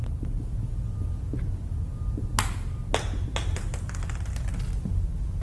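Dry-erase marker on a whiteboard: a faint thin squeak, then a few sharp taps and clicks, three of them close together about two and a half to three and a half seconds in, over a steady low room hum.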